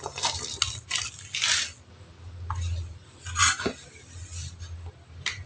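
Metal spoon scraping and clinking against a stainless steel bowl as food is scooped out: a scatter of light scrapes and small knocks, the clearest about one and a half and three and a half seconds in.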